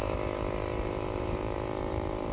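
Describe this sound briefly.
KTM motorcycle with a short aftermarket exhaust, cruising at a steady engine speed.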